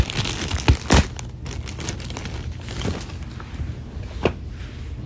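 Packaging being handled: paper and plastic rustling and crinkling, with two sharp knocks about a second in and one more later on.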